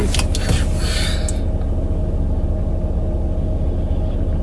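Low, steady rumble inside a parked car with its engine idling. A sharp click at the very start and a few faint handling rustles follow in the first second and a half.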